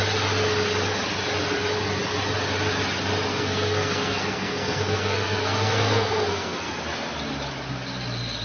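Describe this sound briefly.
A vehicle's engine runs steadily under way with a constant low hum, heard from on board.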